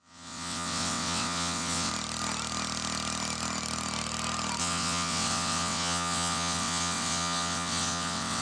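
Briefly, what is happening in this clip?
Gas-powered two-person earth auger's small engine running steadily while drilling a post hole, at an even speed with a steady high whine above its drone.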